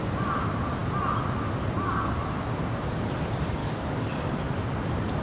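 A crow cawing three times in quick succession about half a second in, over a quiet low background hum, with a few faint high bird chirps later on.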